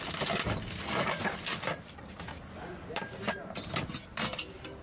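Camping cookware being taken out of a storage crate and set down on its lid: an irregular run of knocks, clatters and clinks of metal and ceramic.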